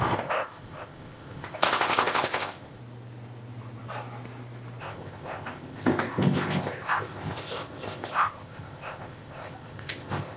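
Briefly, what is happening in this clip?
Two dogs playing.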